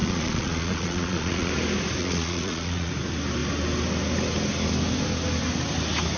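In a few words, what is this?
motor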